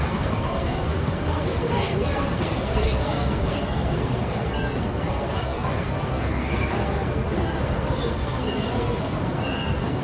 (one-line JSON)
{"title": "Saint Stephens Green, Dublin, Co. Dublin, Ireland - Summer Afternoon, City Park, Central Dublin", "date": "2013-07-18 14:00:00", "description": "City park - rare sunny afternoon in Dublin - people in droves sitting about on the grass.", "latitude": "53.34", "longitude": "-6.26", "altitude": "14", "timezone": "Europe/Dublin"}